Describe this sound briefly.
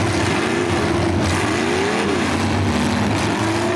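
Several demolition derby cars' engines running together at a loud, steady din, revving up and down again and again, with a few faint knocks.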